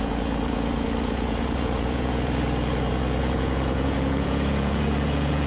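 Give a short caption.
Diesel engine of a semi truck pulling a loaded flatbed, rising in pitch as it accelerates.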